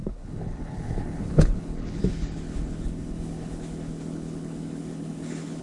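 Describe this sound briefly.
Handling noise from a camera being moved.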